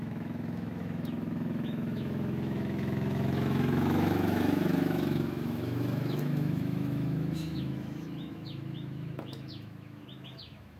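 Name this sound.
vehicle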